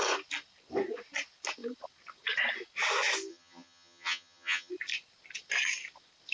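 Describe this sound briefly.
Close-miked eating of instant noodles: quick wet chewing clicks and lip smacks throughout.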